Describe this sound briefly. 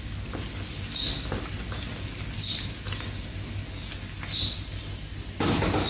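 Eggs frying in a pan, with a faint steady sizzle.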